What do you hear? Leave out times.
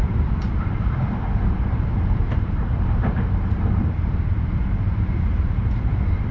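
Tohoku Shinkansen train heard from inside the passenger cabin: a steady low rumble of wheels and running noise on the viaduct.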